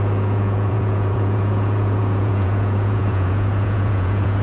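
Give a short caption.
1998 Bombardier BR-160 snowcat's engine running steadily with a constant low hum as the machine pushes snow with its front blade.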